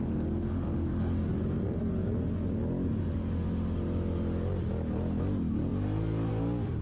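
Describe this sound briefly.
ATV engine running hard under load in muskeg mud, the revs swelling up and dropping back several times.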